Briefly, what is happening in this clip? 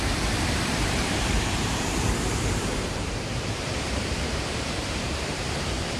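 Steady rushing of clear mountain water spilling over a concrete weir and running down a shallow, stony stream bed.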